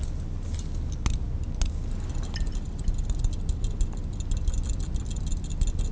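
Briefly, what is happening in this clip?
Glass test tube rattling and clinking in a metal test-tube holder as it is shaken to dissolve a solid salt. A few separate clicks come first.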